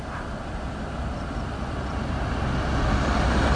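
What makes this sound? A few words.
vehicle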